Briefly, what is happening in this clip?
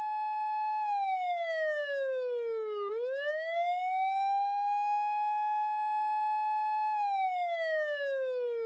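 Police car siren wailing.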